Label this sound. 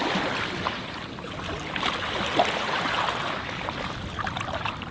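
water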